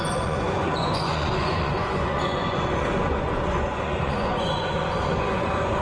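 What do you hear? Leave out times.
Basketball bouncing on a hardwood gym floor, with short high sneaker squeaks and players' voices echoing through a large gym.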